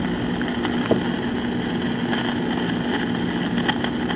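Juliette NA-1114 transistor radio's audio amplifier at full volume with the input to its volume control disconnected, giving only a steady low hum and hiss, with a few faint ticks. The rushing noise being hunted is not heard, which the repairer takes to mean it arises in the radio section ahead of the volume control.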